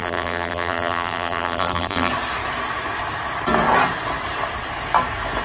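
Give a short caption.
Wooden spatula stirring food in a stone-coated cooking pot, scraping and knocking against the pot a few times, over a steady faint hiss from the pot.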